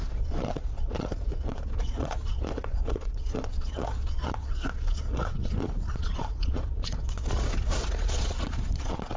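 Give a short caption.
A person biting into and chewing clumps of packed white shaved ice close to the microphone: a steady run of crisp, crackly crunches.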